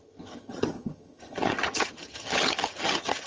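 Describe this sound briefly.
Hands squeezing a water-soaked bar of soap in thick lather, with a string of wet, crackly squeezes.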